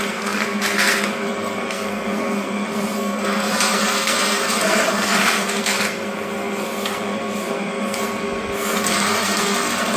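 Electric slicer machine's motor running steadily while it cuts spice rhizomes into slices, with a few brief louder spikes on top of the steady hum.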